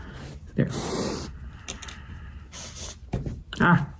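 A sashiko needle and thread pulled through layered fabric, with the cloth handled in the hands: a rustling, scratchy swish about a second in, lasting under a second, and smaller rustles after it.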